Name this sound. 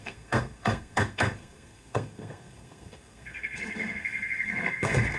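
wood knocks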